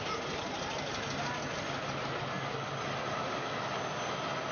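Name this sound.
car horn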